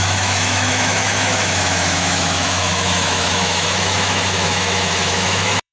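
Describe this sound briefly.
Diesel engine of a Tata Hitachi crawler excavator running steadily as it digs.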